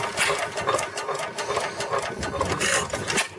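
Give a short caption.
5-1/2 hp Manitoba stationary engine being started by turning its flywheel.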